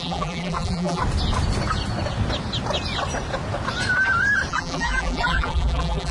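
Muscovy ducklings peeping in short high chirps, with a bantam hen clucking as she broods them. There is one longer, wavering call about three and a half seconds in.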